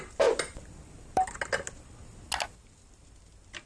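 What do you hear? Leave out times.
Small metal parts and a glass jar being handled while an electrolysis bath is set up: scattered clicks, knocks and clinks.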